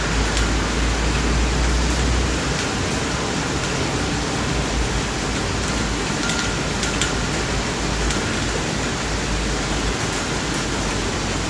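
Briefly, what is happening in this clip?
Steady rain falling on open ground and pavement, an even hiss with a sharp tick now and then. A low rumble comes and goes underneath.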